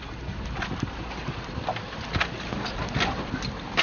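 Four-wheel-drive vehicle jolting over a rough dirt trail: a steady low rumble with scattered knocks and rattles from the bumps.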